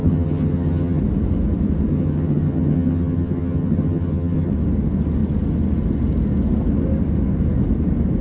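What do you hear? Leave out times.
Cabin noise inside a Boeing 737 airliner: a steady, deep drone of the jet engines and rushing air, even throughout, with a faint steady hum above it.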